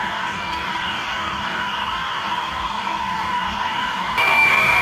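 Model railway train running on the layout: a steady hissing running noise with a faint hum. About four seconds in it cuts to a louder shot with a steady high-pitched whine from the model locomotive.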